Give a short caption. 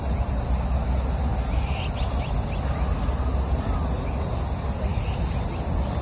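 A steady, high-pitched chorus of insects over a low, steady rumble.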